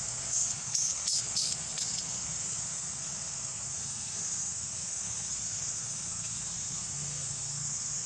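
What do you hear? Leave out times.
Steady outdoor background noise: a continuous high drone over a low rumble.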